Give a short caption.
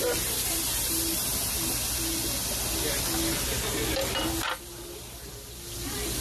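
Raw pork belly sizzling on a hot tabletop barbecue grill as the strips are laid down, with a few sharp clicks of metal tongs.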